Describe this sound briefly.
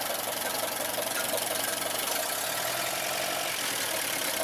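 1949 Ferguson TEA20's four-cylinder petrol engine idling steadily, with a weird noise from the water pump, which needs replacing.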